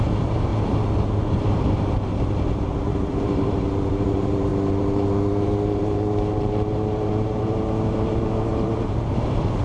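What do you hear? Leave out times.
Sport motorcycle engine running under way, heard from the rider's position, over a dense rush of noise.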